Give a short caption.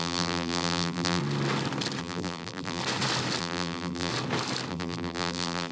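Heavy rain and strong gusting wind, about 45 mph gusts, beating on the microphone of a rider on a Can-Am Ryker: a dense, steady roar of noise. The trike's engine note comes through faintly now and then.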